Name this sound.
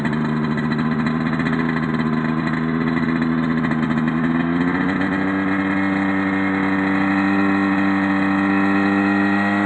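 helicopter engine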